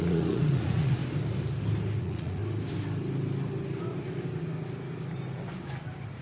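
Low, steady engine hum of a motor vehicle, growing gradually fainter.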